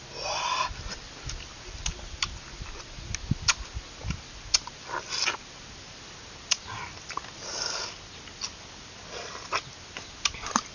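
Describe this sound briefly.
A man peeling green citrus fruit with a machete and eating it: many sharp clicks and wet smacks, with short breathy slurps in between.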